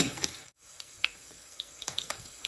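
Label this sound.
deep frying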